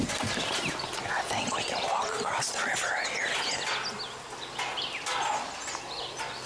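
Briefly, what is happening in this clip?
Hushed, whispered voices coming and going, over a faint steady low hum.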